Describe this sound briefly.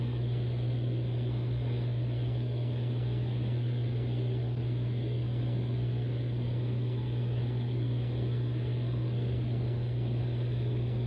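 Steady low drone of a single-engine light airplane's piston engine and propeller, heard inside the cabin in flight.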